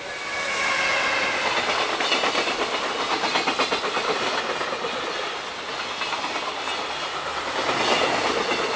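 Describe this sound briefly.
A long container freight train hauled by a JR Freight EF210 electric locomotive passes close by at speed, its wagon wheels clattering rhythmically over the rail joints. The clatter swells and ebbs as the wagons go by.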